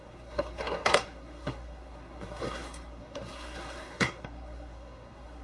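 Kitchen handling sounds of baking dishes on a countertop while fish fillets are arranged in them: a few light knocks and clicks, the sharpest about three and a half seconds in.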